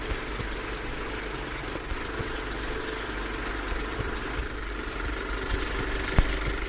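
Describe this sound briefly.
Steady low mechanical running noise with hiss and a few faint clicks.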